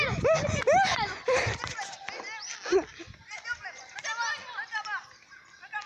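Children's voices shouting and shrieking in high pitches, with no clear words; loud in the first two seconds, then fainter.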